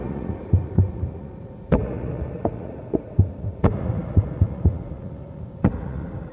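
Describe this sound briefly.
A slow rhythmic backing track.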